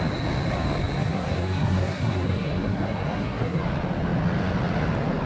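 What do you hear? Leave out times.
Incredicoaster steel roller coaster train on a test run, rumbling along its track.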